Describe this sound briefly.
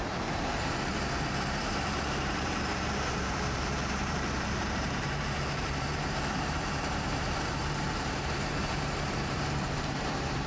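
12-valve Cummins inline-six diesel with a VE injection pump and PowerJet Stage 2 injectors, pulling a truck through the gears, heard from inside the cab.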